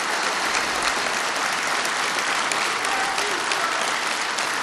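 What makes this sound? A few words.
applause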